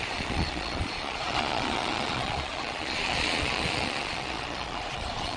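Surf from a rough, storm-stirred Black Sea breaking on the beach, a steady wash that swells twice, with wind buffeting the microphone.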